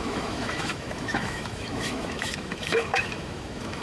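A water bottle being handled: a few light clicks and knocks, the loudest two close together about three seconds in.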